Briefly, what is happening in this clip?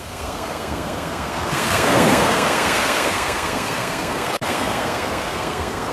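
Small sea waves breaking and washing up onto a sandy beach.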